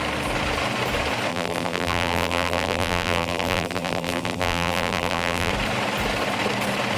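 Food processor motor running steadily, blending cooked chicken livers and their pan juices into a smooth pâté.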